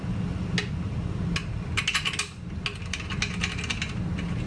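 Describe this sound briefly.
Small metal screws and nuts clicking and clinking together as they are picked through and handled, in short scattered clusters, over a steady low hum.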